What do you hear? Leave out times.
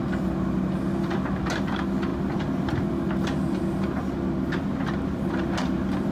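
JCB 3DX backhoe loader's diesel engine running steadily under digging load as the backhoe arm works. Scattered knocks and clatter come from the bucket digging into earth and stones.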